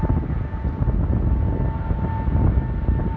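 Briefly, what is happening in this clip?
Boeing 777 twin-engine jet airliner spooling up for takeoff.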